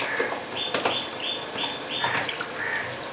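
A small pet dog whimpering, a run of short high-pitched whines about three a second, with a few light clicks alongside.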